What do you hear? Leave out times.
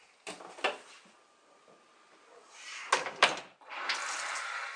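A few sharp knocks and clicks.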